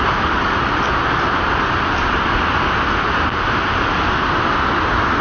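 The River Tees rushing over rocky rapids: a steady, even hiss of fast-flowing water.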